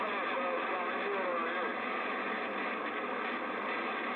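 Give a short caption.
President Adams AM/SSB CB transceiver receiving on the 11 m band: steady hiss and static from its speaker with faint distant voices under the noise.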